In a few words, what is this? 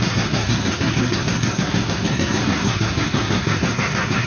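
engine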